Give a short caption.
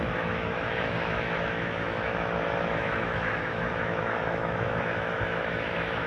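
Steady motor-like drone, a hum of several fixed tones that holds unchanged throughout, over a hiss of surf.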